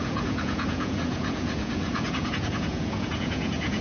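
Paper blending stump rubbed quickly back and forth over graphite pencil marks on sketchbook paper to smudge and blend the shading: a faint, rapid, rhythmic scratching, several strokes a second.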